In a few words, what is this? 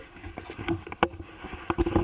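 paraglider landing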